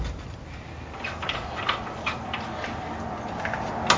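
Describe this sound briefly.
Scattered metal clicks and knocks as a 1UP USA aluminium add-on bike rack is slid onto a hitch-mounted rack and seated over its clamp bolts.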